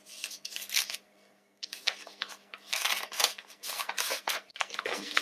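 Paper and plastic film of a self-seal sterilization pouch crinkling and tearing as its indicator strip is pulled off and a bandage roll is slid inside: a run of short crackles and rustles with a brief pause about one and a half seconds in.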